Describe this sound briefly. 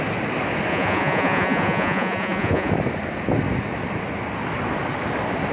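Surf breaking and washing up a sandy beach in a steady hiss that swells and eases.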